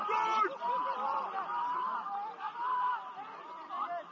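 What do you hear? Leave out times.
Voices on and around an outdoor football pitch.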